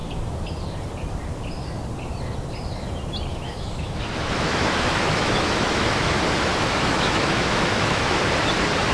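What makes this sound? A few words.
creek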